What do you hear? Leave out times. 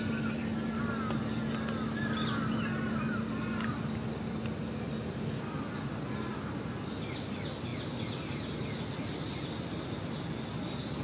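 Outdoor ambience: a steady high-pitched insect drone over a low steady hum.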